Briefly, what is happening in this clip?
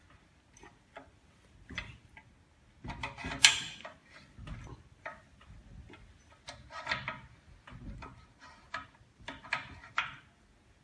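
Irregular clicking and knocking from the orange clamp handles on the door of an autoclave LCD bubble remover as they are turned and tightened one by one to lock the door shut. The clicks come in short clusters separated by brief pauses.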